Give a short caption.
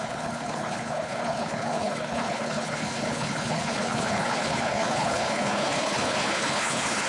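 Heavy diesel road train approaching and passing on a wet highway: engine drone building to a loud pass, with tyres hissing through water.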